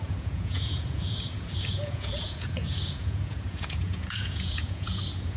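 A small animal's faint chirping call, short high notes repeated evenly about two a second, in two runs with a pause between, over a low rumble. A sharp click about four seconds in.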